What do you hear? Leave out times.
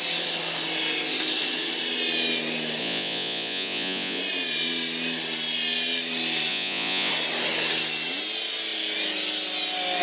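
Electric angle grinder with a sanding disc running against a spring-steel machete blade: a steady motor whine over a grinding hiss, the whine's pitch wavering as the disc is pressed onto the steel in the later part.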